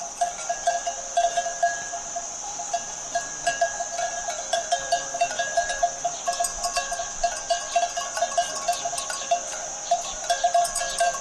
Soundscapes > Nature
Bells and Cows, Lod Cave, Thailand (March 10, 2019)
Recording of cow bells and ambient animal sounds near Lod Cave, Thailand. Peaceful rural environment with occasional distant echoes.
peaceful, Thailand, Lod, animals, field, recording, cows, rural, bells, echo, Cave, ambient